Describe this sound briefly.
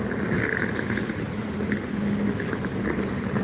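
Steady city street traffic noise with wind buffeting the microphone, a low engine hum running under it and scattered light ticks.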